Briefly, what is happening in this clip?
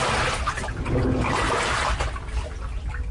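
Panasonic NA-FS160P3X top-loading washing machine agitating clothes in water during the rinse.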